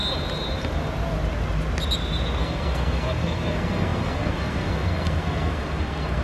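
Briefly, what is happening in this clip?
Outdoor small-sided football game: players' distant calls and the thuds of the ball being kicked, over a steady low rumble.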